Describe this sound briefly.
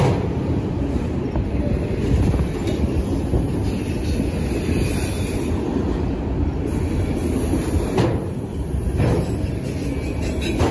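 Freight train of autorack cars passing close by: a steady rumble of steel wheels on rail, with irregular clanks and rattles as the cars roll over the track.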